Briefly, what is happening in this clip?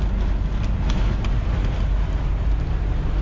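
Steady road and engine noise of a car at highway speed, heard from inside the cabin, with a strong low rumble.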